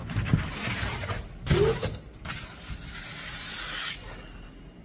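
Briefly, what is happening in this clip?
Soundbar packaging being handled: cardboard and foam rustling and scraping, with several sharp clacks and knocks.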